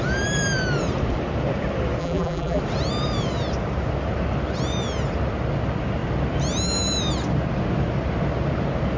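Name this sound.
kitten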